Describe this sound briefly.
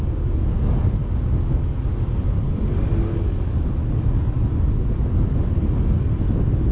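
Wind buffeting the microphone of a camera on a moving motor scooter, a loud steady rush, with the scooter's engine hum faintly under it.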